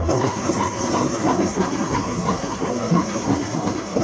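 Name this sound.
steam engine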